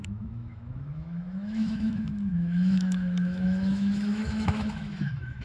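Polaris Slingshot's engine accelerating away, its note climbing, dipping briefly about two seconds in, then holding steady before falling off near the end. A few sharp clicks and ticks sound over it.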